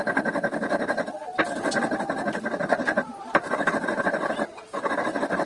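Stone pestle (nora) rubbed back and forth on a flat stone grinding slab (shil), crushing ripe Indian jujubes (kul) into a mash. A steady gritty scraping, broken by a few short pauses between strokes.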